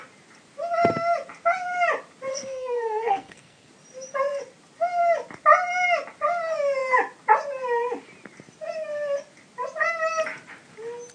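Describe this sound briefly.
Siberian husky "talking".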